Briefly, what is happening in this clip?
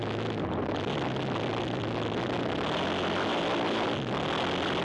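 Racing quad engine under hard use.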